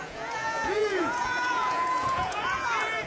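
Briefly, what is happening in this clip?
Spectators and corner crew shouting over one another at an amateur MMA cage fight.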